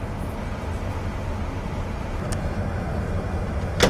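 Steady low rumble of a jet airliner cabin on the ground: engine and air-conditioning noise. A single sharp click comes near the end.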